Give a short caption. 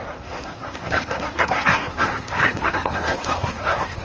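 Dogs panting hard while tugging and scuffling over a flirt pole lure, with frequent short knocks and scuffs.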